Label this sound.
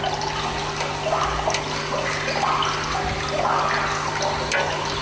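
dripping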